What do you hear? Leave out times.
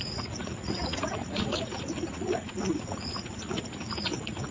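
Close-miked eating of panipuri: crisp puri shells crunching and wet chewing, with irregular sharp clicks and mouth smacks.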